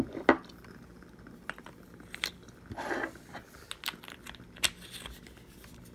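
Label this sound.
flashlight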